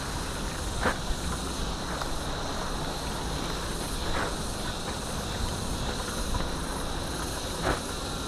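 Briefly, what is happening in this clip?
Insects chirping steadily.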